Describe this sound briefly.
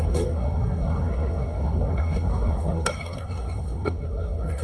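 Eating at a table: a few light clinks of utensils against a bowl, the sharpest.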